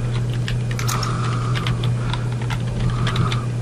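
Computer keyboard being typed on: a run of short, light key clicks at an irregular pace, over a steady low hum.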